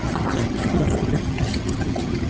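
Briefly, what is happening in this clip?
Mother chihuahua licking and grooming her puppy's head: faint, irregular licking and small mouth clicks.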